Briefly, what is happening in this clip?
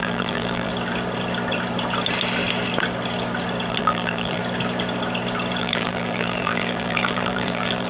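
Aquarium filter water trickling and dripping into the tank over a steady pump hum, with scattered drips.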